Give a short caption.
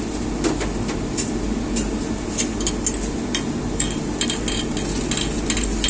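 Steady low hum of a stationary train carriage.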